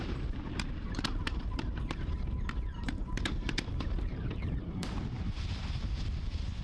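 Fireworks display: comets and mines launching and shells bursting, with a rapid series of sharp cracks and bangs, the strongest about four and a half seconds in, over a continuous low rumble.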